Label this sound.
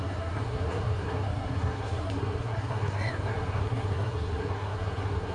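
kitchenware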